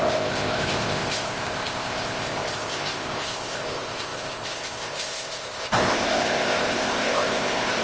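A fire hose stream spraying over a fire engine, with a rushing hiss and a steady engine running underneath. About five and a half seconds in it cuts abruptly to a louder, steady engine running with a rushing noise.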